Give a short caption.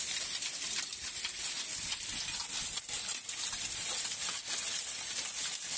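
Hailstorm with heavy rain.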